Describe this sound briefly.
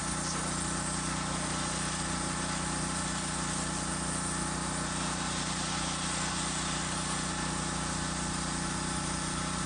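Pressure washer running steadily, a constant engine drone with the hiss of water spraying from the wand as the house siding is rinsed.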